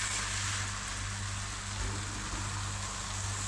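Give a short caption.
Bulgur and chopped vegetables frying and sizzling in oil in a large pan while a spatula stirs them through; this is the dry grain being toasted before the liquid is added.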